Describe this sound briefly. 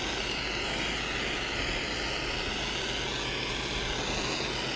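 Engine-driven pressure washer running steadily, its engine drone under the hiss of the wand's high-pressure jet spraying an exposed-aggregate concrete walkway.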